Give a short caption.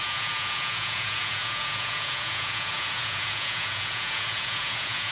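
A steady, even hiss that holds unchanged, with a faint thin whistle running through it.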